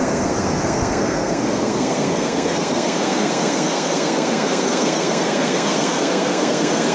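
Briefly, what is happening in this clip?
Steady, loud rush of fast river current flowing around a wading angler.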